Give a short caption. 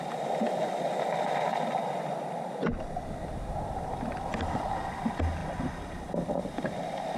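Underwater sound through a speargun-mounted camera.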